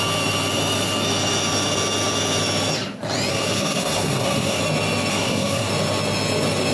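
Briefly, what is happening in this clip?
Small electric food chopper's motor running steadily with a whine as it chops cooked green plantain.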